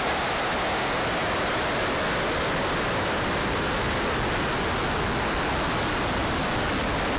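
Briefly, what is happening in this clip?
Loud, steady rushing noise on a high-power rocket's onboard camera during its climb, from the motor's thrust and air tearing past the airframe, loud enough to overload the microphone.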